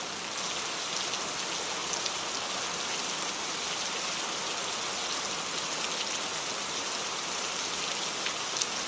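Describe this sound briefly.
Steady rain: an even hiss of many falling drops.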